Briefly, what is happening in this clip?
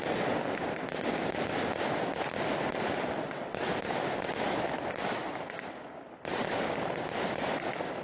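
Fireworks going off.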